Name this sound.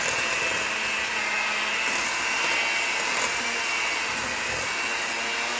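hand mixer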